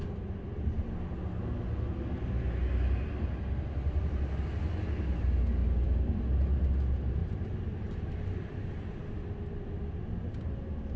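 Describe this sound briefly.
Mitsubishi Fuso Aerostar diesel city bus driving along, heard from a front passenger seat: a steady low engine drone whose note rises and falls as the bus speeds up and slows, over road and tyre noise.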